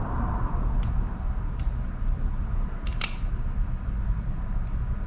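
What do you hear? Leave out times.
Small blade picking and scraping the backing off 3M double-sided foam tape on the back of a chrome car badge: scattered light clicks and ticks over a low steady hum.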